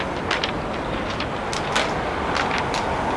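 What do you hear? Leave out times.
Railway station background noise: a steady noise with irregular sharp clicks scattered through it.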